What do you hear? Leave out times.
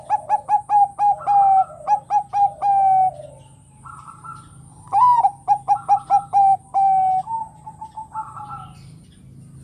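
A zebra dove (perkutut, Bangkok type) cooing in repeated phrases. Each phrase is a quick run of staccato notes that opens on a higher note and falls.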